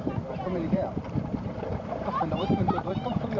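Indistinct voices of several people talking over one another, with a low rumble of wind on the microphone.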